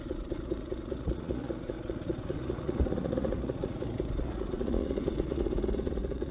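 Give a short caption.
Dirt bike engine running at low trail speed, its pitch wavering up and down with the throttle. Scattered knocks and rattles from the bike over the rough dirt trail.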